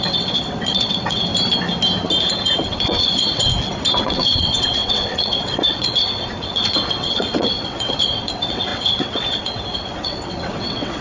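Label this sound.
wind chime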